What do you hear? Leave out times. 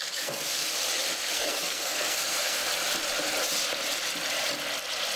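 Grated onion paste sizzling steadily in hot oil in an aluminium pot as it is stirred.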